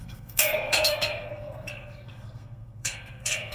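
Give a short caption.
Metal door chain clanking and rattling against the eyelet bracket of a small steel roll-off trash container, the container's steel body ringing after each knock.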